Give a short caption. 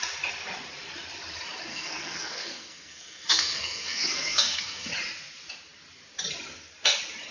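Shredded bottle gourd sizzling loudly in a wok of hot oil.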